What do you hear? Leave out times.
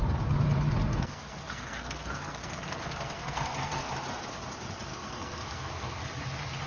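Diesel locomotive engine running, in edited sound clips.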